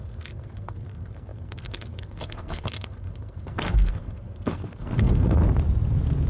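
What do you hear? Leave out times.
Crackling of a log fire, with scattered sharp pops over a low steady rumble.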